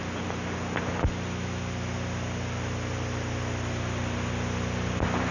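Steady electrical mains hum with faint hiss, broken by a few short clicks: two about a second in and one near the end.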